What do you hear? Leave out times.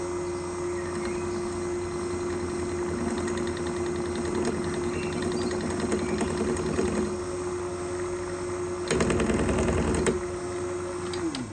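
Drilling machine spindle running with a steady whine while a centre drill cuts into a stuck grub screw.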